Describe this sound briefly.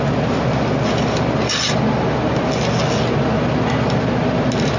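Flat hand file rasping across metal in many short strokes at an uneven pace, filing down the tops of soft rivets.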